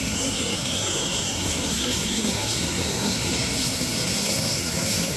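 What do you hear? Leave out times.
Twin jet engines taken from a British Hawker aircraft running in a fire truck with a steady roar and a rising whine.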